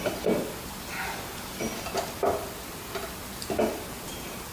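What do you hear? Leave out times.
Irregular metal knocks and clinks, about eight in all, as a rebuilt hydraulic lift cylinder is handled and worked into position in a skid steer's boom.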